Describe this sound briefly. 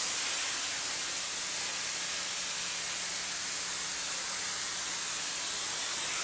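Flame-cutting torches hissing steadily as they burn through wet steel plate, under a steady low machine hum.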